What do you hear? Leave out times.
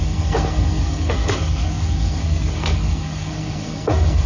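Scattered light clicks and taps of metal tongs lifting croffles out of the electric waffle maker, over a steady low hum.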